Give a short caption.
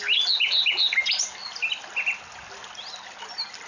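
Common nightingale singing.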